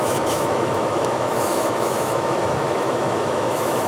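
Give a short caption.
Steady whirr of a small spray booth's extraction fan with a faint constant hum, and an airbrush spraying red paint onto a small diecast car body in many short, irregular hissing bursts.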